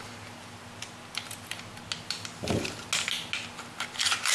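Airsoft Glock 17 pistol being handled and reassembled: a string of small plastic and metal clicks and taps as the slide is worked onto the frame, with a soft thud a little past halfway and the clicks coming thicker near the end.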